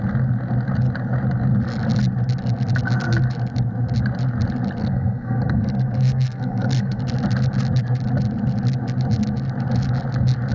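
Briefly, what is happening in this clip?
Steady ride noise from a mountain bike rolling along a snowy trail, a low rumble of tyres and wind with frequent small clicks and rattles from the bike.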